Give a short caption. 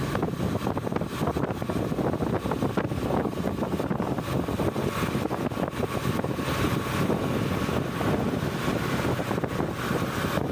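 Motorcycle running steadily at cruising speed, its engine noise mixed with wind and road rush on the phone's microphone, with a faint steady whine running through it.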